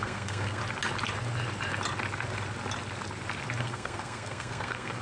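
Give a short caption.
Water with pumpkin chunks and pandan leaves bubbling at a boil in a stainless steel pot, with sharp clicks of chopsticks knocking against the pot as the pieces are stirred.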